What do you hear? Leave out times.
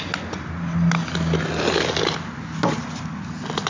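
Metal corkscrew tie-out stake being screwed into the ground with a wooden dowel as a lever: scattered sharp clicks and scrapes of metal against wood as it turns.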